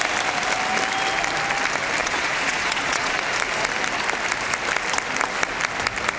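Arena crowd applauding, the dense clapping thinning into separate claps near the end.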